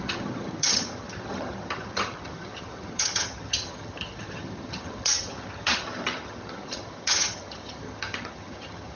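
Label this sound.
peg solitaire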